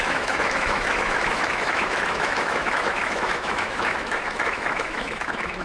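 Audience applauding: many hands clapping steadily, dying down near the end.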